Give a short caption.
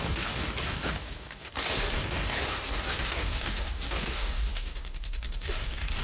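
Battle gunfire on a war-film soundtrack: a dense run of rapid shots over a deep rumble.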